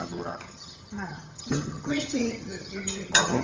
Offida AP, Italia - mach den mund weit auf apri bene la bocca convivio
food gallery-nutrirsi di arte cultura territorio
#foodgallery
31 May 2013, ~14:00